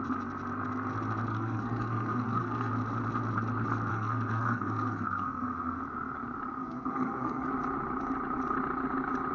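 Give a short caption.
Aprilia AF1 two-stroke motorcycle engine running as the bike is ridden slowly, its pitch rising and falling with the throttle.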